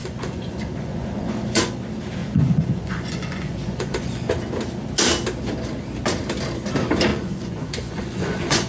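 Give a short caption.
Irregular sharp clicks and knocks as plant pots and the hinged door and frame of a small tabletop greenhouse are handled.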